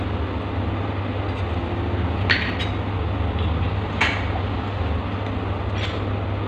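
Steady low mechanical hum with a handful of short, sharp clicks and knocks from plumbing parts and tools being handled, the sharpest near the middle.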